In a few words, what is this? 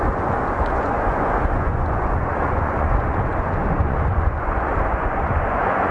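jet engine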